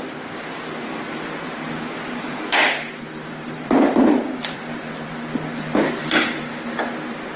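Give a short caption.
Sharp wooden knocks, about a dozen at irregular intervals and some in quick pairs, as lock-and-fold engineered hardwood floor planks are knocked and pressed into place.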